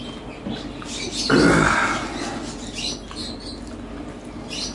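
Close-up eating sounds: chewing and small wet clicks of lips and mouth, with one louder sound lasting about half a second about one and a half seconds in.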